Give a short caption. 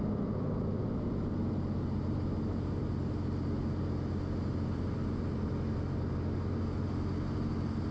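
Cessna T206H Turbo Stationair's turbocharged six-cylinder engine and propeller droning steadily, heard inside the cabin on approach.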